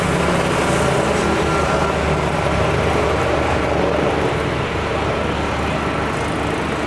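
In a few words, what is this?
helicopter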